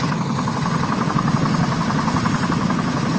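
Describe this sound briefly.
Boeing CH-47 Chinook tandem-rotor helicopter running on the ground, a steady rapid rotor beat with a thin high turbine whine.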